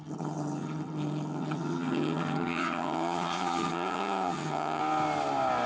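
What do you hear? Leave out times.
Fiat Cinquecento rally car's engine revving hard as it slides around a hairpin on loose gravel. The pitch climbs and falls several times with throttle and gear changes, over the crunch and spray of gravel from the tyres.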